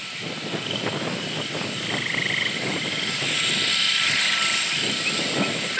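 Union Pacific diesel freight locomotives approaching, their engines and the train growing steadily louder, with short trilling animal calls in the background. A sudden loud burst comes near the end.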